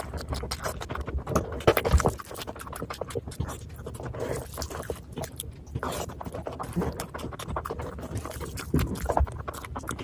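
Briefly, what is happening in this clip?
Close-miked eating sounds: wet chewing and lip smacking, with the squish of hands grabbing and squeezing biryani rice and chicken.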